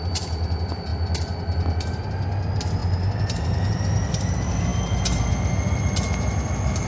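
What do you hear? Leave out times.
Freight train of diesel locomotives and tank cars rolling slowly past.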